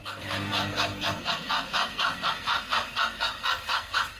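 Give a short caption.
HO-scale Bachmann 4-4-0 model steam locomotive running.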